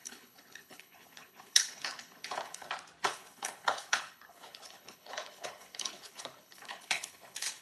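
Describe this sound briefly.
Dogs crunching dehydrated pig ears: a continuous run of crisp, irregular cracks and crackles as the dried ear breaks between their teeth, with louder cracks here and there.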